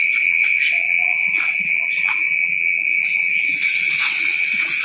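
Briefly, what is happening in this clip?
Crickets calling in a steady, unbroken high chorus, with a few faint scuffs and scrapes against it.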